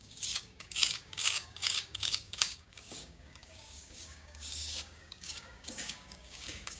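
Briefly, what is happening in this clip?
Putty blade scraping crack seal paste into a crack in a rough cement-plastered wall.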